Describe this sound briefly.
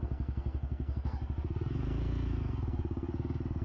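Single-cylinder trail motorcycle engine running at low revs with an even, steady beat.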